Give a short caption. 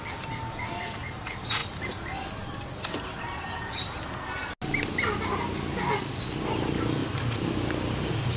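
Farmyard chickens clucking.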